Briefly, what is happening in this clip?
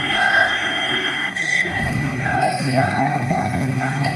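A procession of motorcycles and scooters running together.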